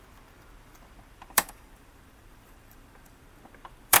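Sharp plastic clicks from an Epson L120 print head carriage being worked loose by hand: one click about one and a half seconds in, then a louder double click near the end.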